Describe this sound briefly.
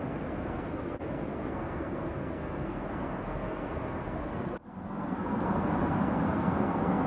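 Steady cabin noise of a Boeing 747-8 in cruise: an even rush of airflow and engine noise.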